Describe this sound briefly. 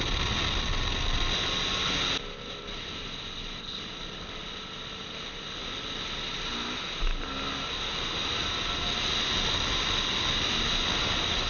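Dual-sport motorcycle's single-cylinder engine running steadily while riding, heard from an on-bike camera.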